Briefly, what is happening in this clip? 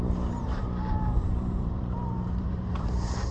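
Steady low engine drone.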